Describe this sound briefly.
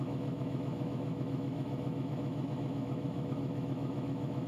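A 1994 Camaro Z28's LT1 350 small-block V8 idling steadily through its exhaust, shortly after a cold start.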